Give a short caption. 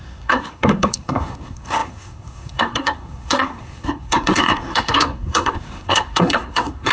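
Hand wrench clinking and clicking on steel bolts and the metal hitch bracket as the sprayer's mounting bolts are tightened: irregular sharp metallic clicks with short pauses between them.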